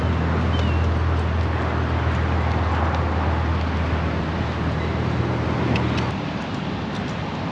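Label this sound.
engine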